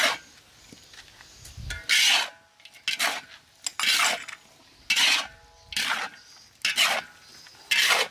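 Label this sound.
wok spatula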